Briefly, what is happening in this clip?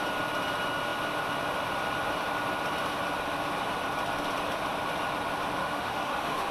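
A Nova Bus RTS-06 transit bus's Detroit Diesel Series 50 inline-four diesel running, heard from inside the bus, with a steady high-pitched whine over the engine.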